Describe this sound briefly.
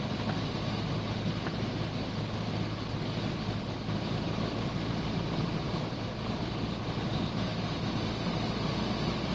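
Piper PA-28's piston engine and propeller droning steadily, heard from inside the cabin. A strong low hum sits under a rushing noise.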